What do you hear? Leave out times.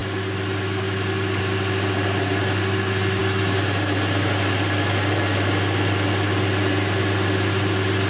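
Boxford metal lathe running steadily with a low motor hum while a tool turns down a small rod held in the chuck.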